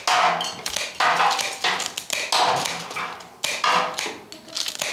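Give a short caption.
Floral scissors cutting the thick, hard stem ends of a hand-tied bouquet: a run of sharp snips, with stems and foliage rustling between them.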